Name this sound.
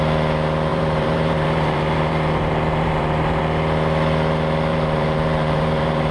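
paramotor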